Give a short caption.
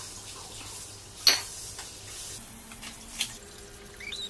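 Ceramic cups, bowls and plates clinking and knocking against each other in a sink while being washed under a running tap.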